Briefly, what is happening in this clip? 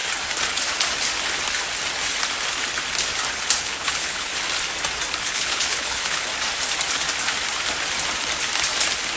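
Steady rain falling into shallow puddles, with many individual drops splashing on the water.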